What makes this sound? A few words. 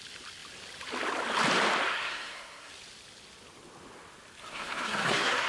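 ocean waves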